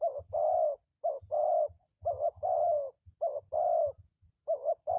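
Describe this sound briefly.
Spotted dove cooing.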